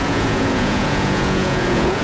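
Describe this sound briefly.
Vintage Mustang race car's V8 at racing revs, heard from inside the cockpit with wind and road noise.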